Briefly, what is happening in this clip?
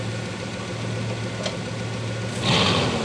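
Bugatti Veyron 16.4's quad-turbo W16 engine idling with a steady low pulse.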